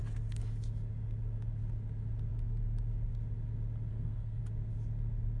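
A steady low rumble with a constant hum throughout, and a few faint clicks about half a second to half a second in.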